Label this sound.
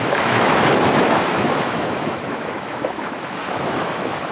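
ocean waves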